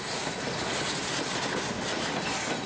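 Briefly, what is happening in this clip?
Norfolk Southern freight cars rolling past at close range: a loud, steady noise of steel wheels running on the rails.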